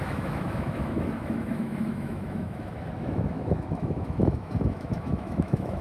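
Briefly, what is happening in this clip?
2003 John Deere 7810's six-cylinder diesel engine running at idle, with wind buffeting the microphone in gusts.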